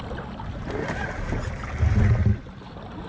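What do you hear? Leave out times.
Shallow creek water running and splashing as a Traxxas TRX-4 Sport RC crawler drives through it at wheel-axle depth, with a few short low thumps along the way.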